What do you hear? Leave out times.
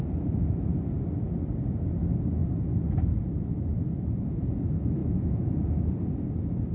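Steady low rumble of an Airbus A321-200's jet engines at takeoff power, heard inside the passenger cabin as the airliner climbs out.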